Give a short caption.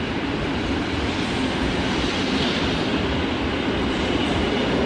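An EP07-hauled Intercity passenger train rolling through the station, a steady loud noise of wheels running on the rails.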